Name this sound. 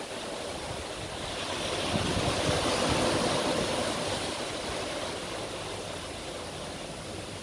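surf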